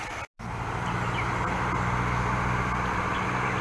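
Brown floodwater rushing, as a steady hiss, with a steady low hum under it like an engine idling. The sound drops out for a moment about half a second in.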